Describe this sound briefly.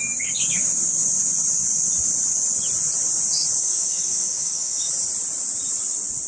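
A faint, steady high-pitched drone of summer cicadas.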